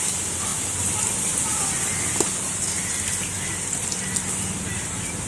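Water splashing and dripping as peeled ash gourd pieces are rinsed by hand in an aluminium bowl and lifted out, over a steady high hiss.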